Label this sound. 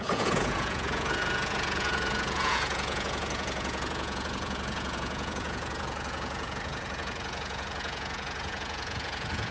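tractor engine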